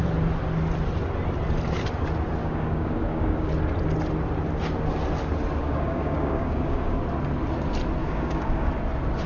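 Steady highway traffic ambience: a continuous rumble of passing vehicles, with a low engine drone through the first half and a few short, faint high ticks.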